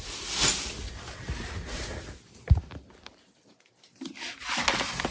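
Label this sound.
plastic bag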